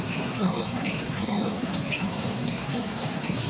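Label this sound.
bird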